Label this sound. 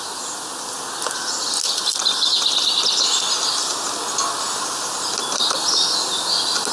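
great tit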